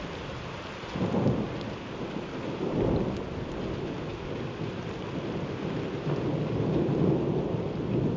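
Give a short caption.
Heavy rain falling steadily, with thunder rumbling over it.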